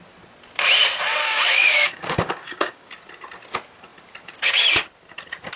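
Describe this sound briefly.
Corded electric drill run in short bursts, about five of them with the first the longest, as a stair-rail bracket is fastened to the handrail. Clicks and knocks of handling come between the bursts.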